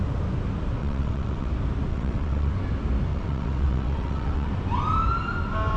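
Steady low rumble of city traffic and road noise. About four and a half seconds in, an emergency vehicle siren sounds briefly: a quick rising wail that levels off into a held tone.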